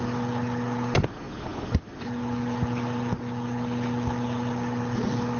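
Steady low electrical hum from the recording setup, with a few sharp clicks. The hum cuts out for about a second after the first click, then returns.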